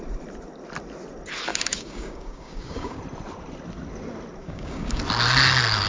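Cast with a conventional revolving-spool fishing reel: a quick run of clicks about one and a half seconds in, then a louder rasping whirr from the reel lasting about a second and a half near the end.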